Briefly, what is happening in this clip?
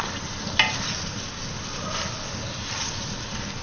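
Raw chicken pieces frying with onions in hot oil in a large aluminium pot: a steady sizzle as the pieces are stirred and turned.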